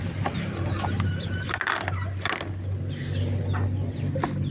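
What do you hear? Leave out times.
Lettuce plants being handled and pulled out of white PVC hydroponic pipes: leaves rustling, with scattered sharp clicks and knocks, over a steady low background hum.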